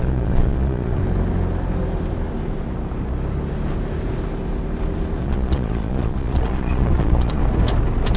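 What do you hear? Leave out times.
Car engine and tyre noise heard from inside the cabin while driving slowly on an unpaved surface.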